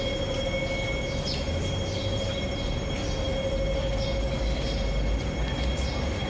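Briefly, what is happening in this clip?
Hong Kong Light Rail train at a station giving a steady electric whine over a low rumble, with short high chirps recurring throughout.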